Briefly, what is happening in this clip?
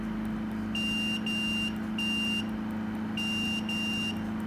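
HIFU machine beeping as its touchscreen energy setting is stepped up: short high beeps in runs of two or three, over a steady low electrical hum.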